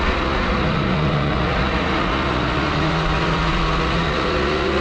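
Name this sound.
motorcycle engine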